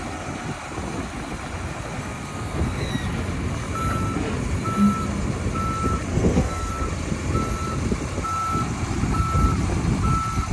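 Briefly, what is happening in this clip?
John Deere 250D II articulated dump truck's diesel engine running.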